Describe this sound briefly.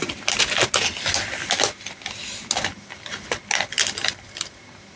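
Diamond painting at work: faint clicks of a drill pen tapping plastic resin drills onto the adhesive canvas.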